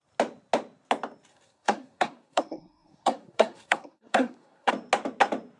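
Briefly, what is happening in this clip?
Several hand hammers driving nails into wooden deck boards.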